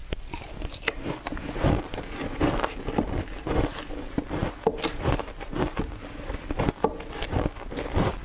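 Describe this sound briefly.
Close-miked chewing and crunching of shaved buckwheat ice: a dense, steady run of rapid crackles, with a metal spoon scooping ice from the tray at times.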